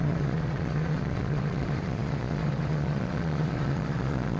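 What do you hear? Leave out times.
NG-6 ultralight airplane's engine and propeller droning steadily in level flight, heard inside the cockpit, a constant low hum under rushing noise.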